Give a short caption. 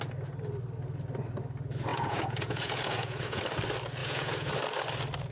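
Paper sandwich wrapping crinkling and rustling as a sub is unwrapped by hand.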